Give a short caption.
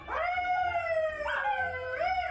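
A man howling with two dogs, a yellow Labrador and a brown poodle, who howl along with him.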